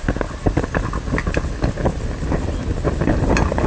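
Molten aluminum pouring onto a fidget spinner in a cast-iron pan, with irregular sharp pops and crackles as the spinner catches fire. A rushing hiss of flame builds up near the end.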